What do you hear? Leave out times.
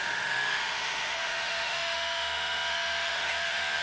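Cordless five-speed pet grooming clipper running with a steady motor buzz.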